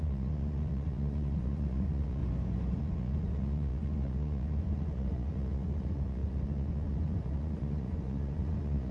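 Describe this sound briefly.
Semi-truck's diesel engine running steadily while driving, with road noise: a low, even hum with steady engine tones.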